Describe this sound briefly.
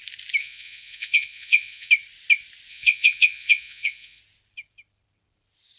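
A small songbird singing in long phrases of rapid, repeated high notes.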